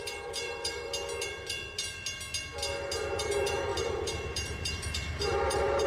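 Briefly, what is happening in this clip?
Railroad grade-crossing bell ringing steadily.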